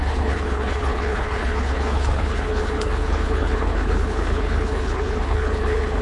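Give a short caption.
Fishing boat's engine running steadily at constant speed: a loud low drone with a held hum above it.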